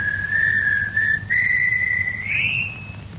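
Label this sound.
whistling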